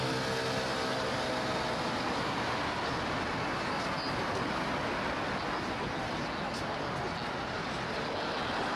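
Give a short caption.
Dense city street traffic: the steady noise of many car, bus and motorbike engines in slow stop-and-go traffic.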